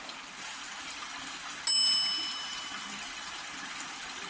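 A single bright metallic ding about two seconds in, ringing out and fading over about a second, over a faint steady hiss.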